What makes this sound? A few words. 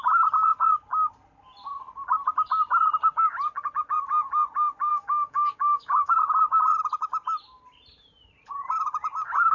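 zebra dove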